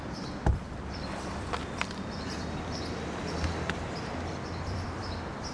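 An angler reels in a hooked bass on a baitcasting reel from a bass boat. A single hollow thump comes about a second in, followed by a low steady rumble and a few light clicks.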